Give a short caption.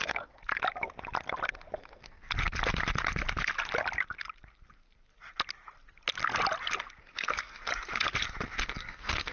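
Sea water splashing and sloshing around a dog's collar-mounted GoPro as a Labrador runs and swims through shallow water, in irregular surges with quieter stretches, one of them while the camera is under water.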